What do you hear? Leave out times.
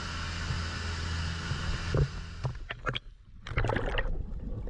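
Outrigger bangka boat's engine running steadily with a low hum.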